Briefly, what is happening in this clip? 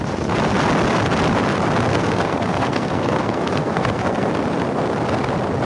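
Strong cyclone wind buffeting the phone's microphone, with the rough sea's surf mixed in.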